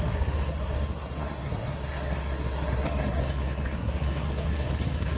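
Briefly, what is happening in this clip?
GE ES44AC diesel locomotive running past slowly.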